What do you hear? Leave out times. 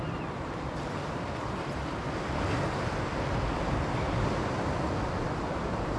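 Wind buffeting the microphone in a low, uneven rush, with the sea washing on the shore behind it.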